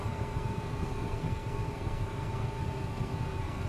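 Cockpit noise of a Cessna Citation M2 taxiing with its two turbofans at idle: a steady low rumble with two faint steady whines running through it.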